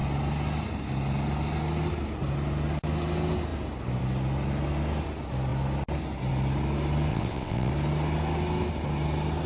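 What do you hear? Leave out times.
Diesel engines of a John Deere and a Sonalika tractor running hard under load as they pull against each other in a tug-of-war.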